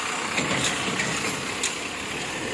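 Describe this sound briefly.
Army truck driving past close by.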